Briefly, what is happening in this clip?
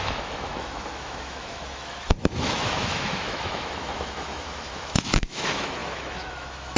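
4–6 inch fireworks aerial shells firing from mortar tubes close by and bursting.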